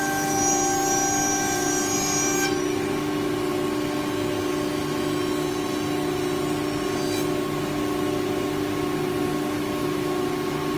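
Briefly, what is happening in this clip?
CNC router's air-cooled HSD spindle cutting grooves into white-faced panels: a steady machine hum with a high whine and the noise of the cutting.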